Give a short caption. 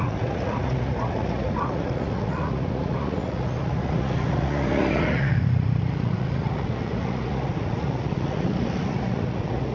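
Vehicle driving along a road: steady low engine and road rumble.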